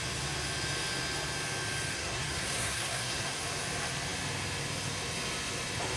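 Canadian National 7470 steam locomotive standing at rest under steam, hissing steadily over a low rumble, with a faint steady whine.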